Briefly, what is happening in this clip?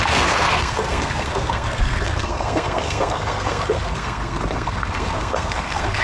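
Shallow river current rippling and rushing steadily over a riffle.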